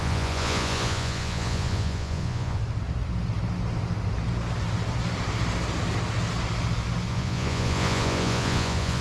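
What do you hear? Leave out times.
Small surf breaking and washing up a sandy beach.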